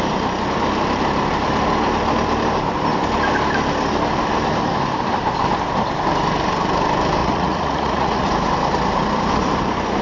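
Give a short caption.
Onboard sound of a go-kart at racing speed: its motor running steadily with tyre and chassis noise, and a few faint brief squeaks through the corners.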